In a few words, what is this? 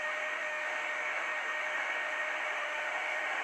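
static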